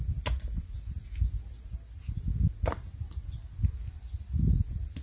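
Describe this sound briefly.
Garden hoe striking stony soil.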